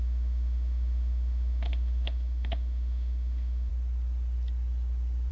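Steady low electrical hum, with a handful of quick clicks of a plastic spoon against a clear plastic bingsu cup about two seconds in and a single click near the end.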